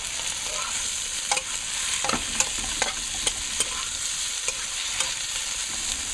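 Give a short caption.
Freshly added potato pieces sizzling in hot oil in a metal pan. A steady hiss runs throughout, and a metal spoon stirring against the pan gives scattered sharp clicks and scrapes.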